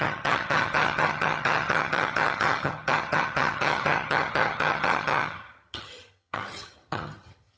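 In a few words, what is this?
knife chopping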